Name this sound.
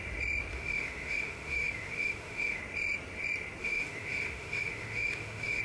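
cricket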